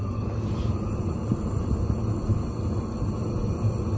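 A steady low hum with faint room noise and no distinct events.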